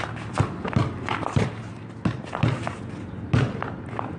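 A basketball bouncing on an asphalt driveway: about a dozen sharp thumps at uneven spacing, mixed with footsteps.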